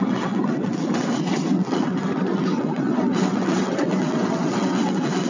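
San Francisco cable car rolling along its track, a steady rumble.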